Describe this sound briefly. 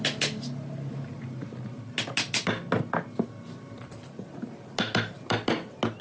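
A claw hammer drives nails through a pine top rail into the bench's leg posts. The strikes come sharp and quick, in several short bursts.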